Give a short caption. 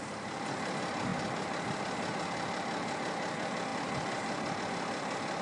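A vehicle engine idling steadily, a constant low hum under street noise.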